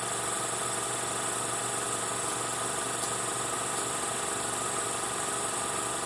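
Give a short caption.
Film projector running with a steady mechanical rattle.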